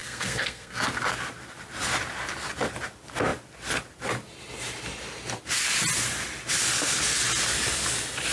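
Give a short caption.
Hands rubbing and pressing paper down onto a Gelli plate, a dry hissing swish in repeated strokes with short pauses, to burnish the paper and lift the print from the plate.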